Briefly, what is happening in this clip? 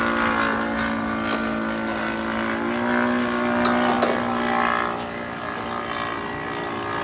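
OS 120 Surpass four-stroke glow engine driving a 16x6 propeller on a Great Planes Gee Bee R2 model plane, running steadily in flight.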